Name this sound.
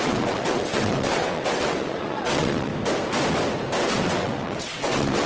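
firecrackers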